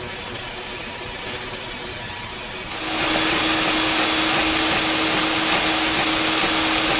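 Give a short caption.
Creality FDM 3D printer running.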